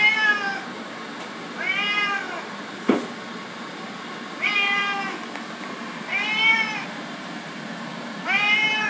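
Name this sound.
cat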